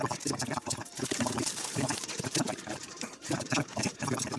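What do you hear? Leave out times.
A sanding stick rubbed briskly along the edge of a depron foam part: a rapid, irregular scratching and rasping, with no steady tone.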